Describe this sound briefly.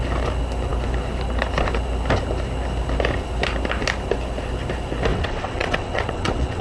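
A sheet of paper being folded and creased by hand into a paper airplane: irregular rustling and crinkling with short sharp crackles as the folds are pressed down.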